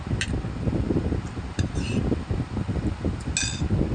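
A metal spoon clinks and scrapes against a plate about five times; the loudest, ringing clink comes near the end. A steady low rumble runs underneath.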